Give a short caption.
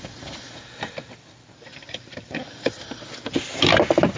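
Light plastic clicks and rustling from hands fitting a car's cabin air filter cover and its clip under the dashboard.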